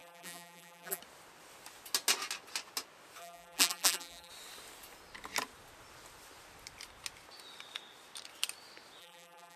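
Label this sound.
knocks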